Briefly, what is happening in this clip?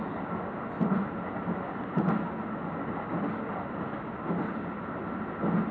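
Keio electric commuter train running at speed, heard from inside the train just behind the driver's cab.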